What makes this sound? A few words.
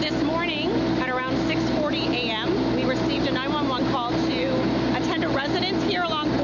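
vehicle engine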